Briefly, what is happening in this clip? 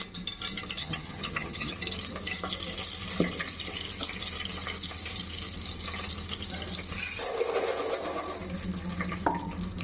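Hot oil sizzling in an aluminium pot.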